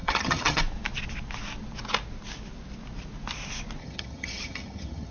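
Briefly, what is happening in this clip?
Hands unfolding a cardboard CD digipak with plastic disc trays.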